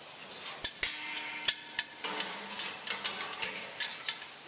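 Sheet-metal access door lid and its clamp latches clanking and clicking as the lid is seated on its frame and the clamps are worked. There are a few sharp metal knocks in the first two seconds, one about a second in leaving a brief ringing tone, then a quicker run of lighter clicks.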